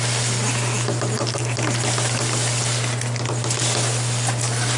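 Light, scattered clicks and taps of puppies moving about on a wooden deck, over a steady low hum.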